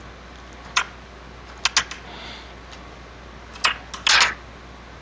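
Computer mouse and keyboard clicks: a handful of short, sharp clicks spread out, some in quick pairs, with faint room tone between.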